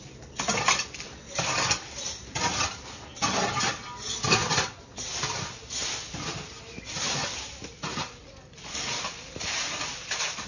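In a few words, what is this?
clatter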